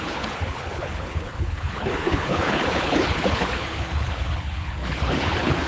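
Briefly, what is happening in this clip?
Small waves washing up on a sandy beach, the foamy water hissing over the sand, with a low rumble underneath.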